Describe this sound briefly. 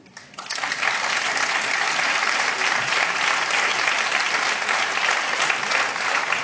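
Audience applauding: a few scattered claps.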